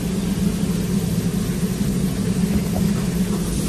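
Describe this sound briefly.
Handheld butane kitchen blow torch hissing steadily as it melts cheese slices on burger patties on a flat-top griddle.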